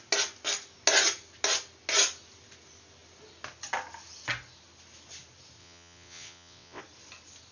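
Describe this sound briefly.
Serrated kitchen knife scraping across a plastic chopping board, pushing grated carrot into a steel bowl.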